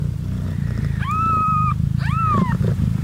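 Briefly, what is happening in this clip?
Mother cat purring steadily as her newborn kittens nurse.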